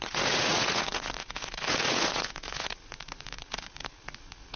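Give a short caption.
Steady hiss of static from an analog FPV video receiver's audio channel, with several louder crackling bursts.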